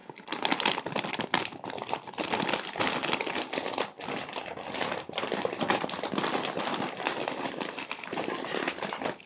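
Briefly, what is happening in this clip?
Plastic snack bags crinkling and rattling, handled and shaken close to the microphone in a continuous crackle with short pauses.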